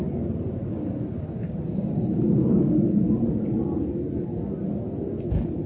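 White-eye nestlings begging with short, high chirps, about two or three a second, over a steady low rumble.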